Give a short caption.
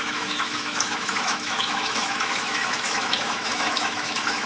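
Water pouring in a steady stream from a plastic watering can into a partly filled plastic bucket.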